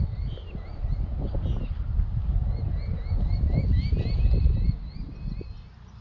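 Wind buffeting the microphone: a low, uneven rumble that dies away near the end. Over it, a faint run of short, high, rising chirps repeats about three times a second.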